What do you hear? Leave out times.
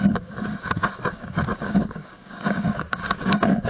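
Water splashing and sloshing against a small boat's hull.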